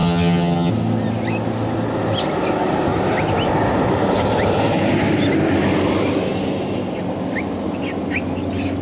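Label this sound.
macaque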